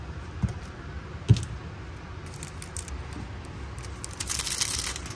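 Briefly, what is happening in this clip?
Small clicks, taps and crinkles of a miniature toy cereal box and its tiny packet being handled and opened.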